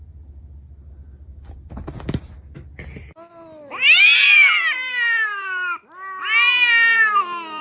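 Cat caterwauling, the threat yowl of two cats in a standoff: one long wavering wail starting about halfway in, then a second, ending with a short rising cry. Before the yowling there is only a faint hum and a light knock.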